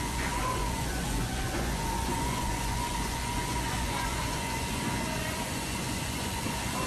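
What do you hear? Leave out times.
FK Universal 8 automatic fabric cutting machine running as it cuts.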